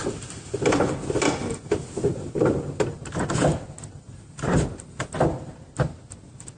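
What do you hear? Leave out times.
Scattered knocks, clicks and rubbing as a player moves about at a wooden organ console and bench, with no notes played yet.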